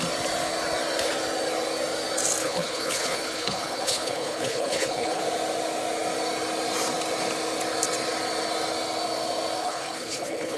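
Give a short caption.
Bee vacuum running with a steady hum, its hose sucking up the honey bees left in the box.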